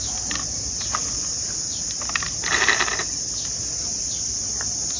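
Steady high-pitched drone of insects, with a few faint clicks and a short rustle about three seconds in from a diecast metal toy car being handled.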